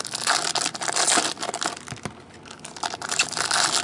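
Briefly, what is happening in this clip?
Foil Topps Chrome jumbo trading-card packs being torn open and crumpled by hand, a run of loud crinkling, crackling bursts one after another.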